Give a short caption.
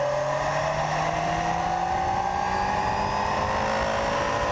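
Kawasaki Zephyr's air-cooled inline-four engine pulling through bends, its note falling and rising with the throttle.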